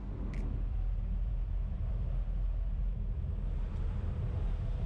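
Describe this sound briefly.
Loud, steady rush of wind and aircraft engine noise through the jump plane's open door in flight, with the wind buffeting the microphone.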